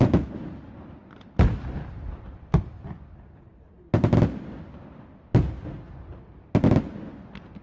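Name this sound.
fireworks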